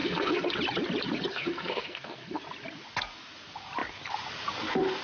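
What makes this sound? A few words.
liquid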